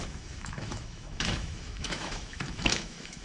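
Footsteps crunching on a gravel-and-rubble floor inside a disused railway tunnel, several uneven steps.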